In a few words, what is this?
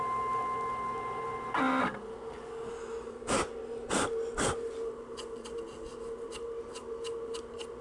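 stepper motor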